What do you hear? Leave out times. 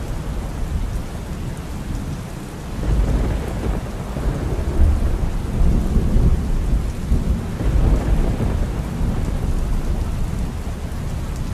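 Thunderstorm.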